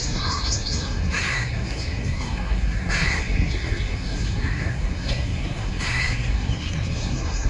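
Crows cawing repeatedly, harsh calls every couple of seconds, with smaller birds chirping between them over a steady low rumble.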